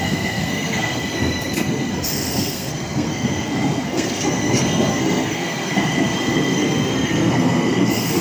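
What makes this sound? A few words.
metro train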